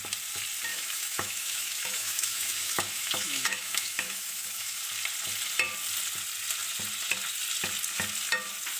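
Fried chicken pieces sautéing with garlic and onion in a hot frying pan: a steady sizzle, with irregular clicks and scrapes from a wooden spatula stirring against the pan.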